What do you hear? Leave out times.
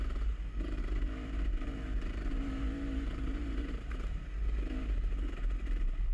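Dirt bike engine revving up and down as it is ridden over a rough trail, with wind and vibration rumbling on the microphone.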